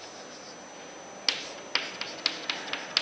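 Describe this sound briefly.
Chalk tapping against a blackboard while short strokes are drawn.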